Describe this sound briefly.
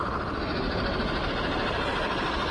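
Model steam locomotives and their cars running along the track of a model railroad layout, a steady running noise that swells a little as the trains pass.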